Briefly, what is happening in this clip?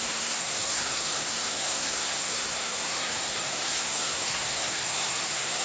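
Creek water rushing and splashing steadily over a small waterfall.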